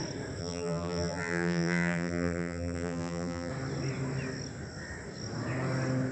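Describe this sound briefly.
Insects chirring in a steady, pulsing high note, with crows cawing several times. A low, steady drone runs underneath.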